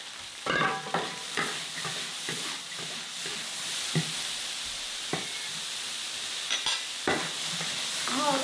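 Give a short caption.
Shredded squash sizzling in hot lard and oil in a large wok, stir-fried with a metal spatula.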